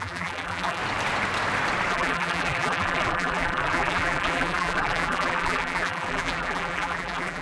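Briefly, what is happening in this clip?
Audience applauding.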